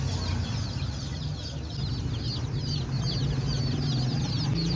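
A crowd of chicks and young chickens peeping without pause in short, high, falling chirps. A steady low hum runs underneath.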